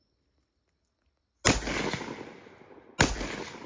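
Two single rifle shots from an AK-47-pattern rifle, the first about one and a half seconds in and the second about a second and a half later. Each shot is followed by a long fading echo.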